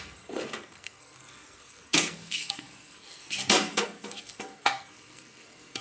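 Steel spoon knocking and scraping against the inside of an aluminium pressure cooker as cooked biryani rice is stirred, in irregular clinks and scrapes, busiest in the middle.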